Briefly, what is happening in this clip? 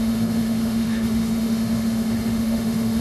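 Vertical metal-cutting bandsaw running steadily with a constant hum, its blade sawing through a metal block.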